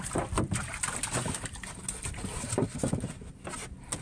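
Irregular knocks and taps on the wooden hull of a small dugout fishing boat as a freshly caught needlefish is handled in the bottom of the boat. The loudest knock comes about two and a half seconds in, and they grow sparser toward the end.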